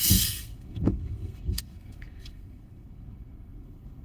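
Cap of a plastic bottle of carbonated soda twisted open, the gas hissing out briefly, followed by a few low bumps as the bottle is handled.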